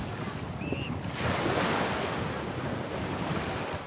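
Small sea waves washing on a shallow shore, mixed with wind blowing on the microphone; the rushing noise swells in the middle and eases off near the end.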